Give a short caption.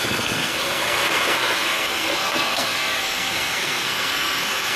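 Xiaomi Mi Robot Vacuum running steadily, its brushless fan motor and brushes going as it cleans along the edges of the room.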